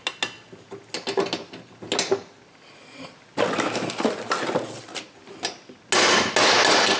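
Light clinks of steel parts being handled on a steel bench. Near the end come two loud runs of rapid taps from a brass hammer on an aluminium driver, seating a new crankshaft main bearing into a heated Husqvarna 576xp crankcase half.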